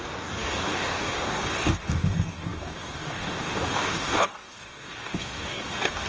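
Water splashing and rushing around a kayak as it is paddled, with wind buffeting the microphone about one and a half seconds in and a single knock near the end.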